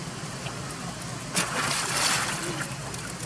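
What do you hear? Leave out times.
Water splashing as macaques wade and swim in a shallow pool.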